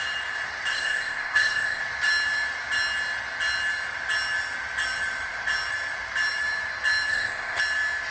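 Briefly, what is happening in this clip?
Model freight train rolling past on layout track.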